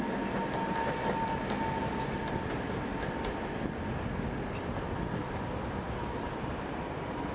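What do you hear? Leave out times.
Tatra T3 trams running along a tram street amid car traffic.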